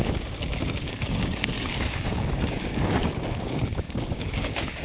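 Wind buffeting the camera microphone over the rolling noise of a full-suspension mountain bike descending a rocky trail, tyres crunching over stones and the bike rattling with scattered knocks.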